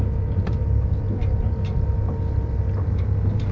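Steady low rumble of wind and water around a small open boat, with a faint steady hum underneath and a few light clicks scattered through.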